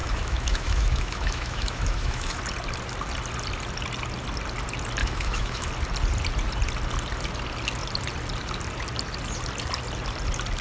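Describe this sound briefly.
Running stream, a steady rush of water.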